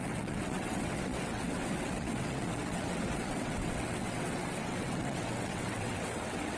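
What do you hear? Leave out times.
Swollen river rushing steadily.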